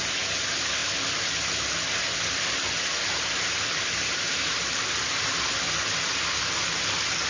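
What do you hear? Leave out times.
Handheld shower head spraying water into a whirlpool bathtub as the bath fills: a steady rush of running water.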